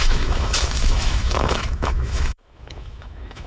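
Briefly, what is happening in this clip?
Footsteps crunching irregularly through dry leaf litter and brush.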